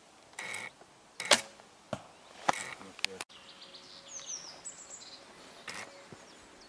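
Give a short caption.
Arrows shot from a Korean traditional bow.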